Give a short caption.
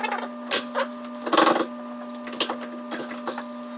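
A torque wrench on a fixture plate turning a Jaguar F-Type V6S limited-slip differential held in a vise, as its clutch pack is driven into breakaway for a torque test. The sound is scattered metal clicks and a few short creaks.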